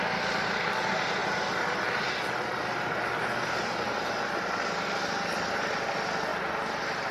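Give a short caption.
Eurocopter EC135 P2+ police helicopter flying overhead.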